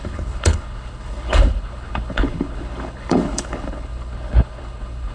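A few scattered sharp taps and clicks on a computer keyboard, the loudest a little over three seconds in.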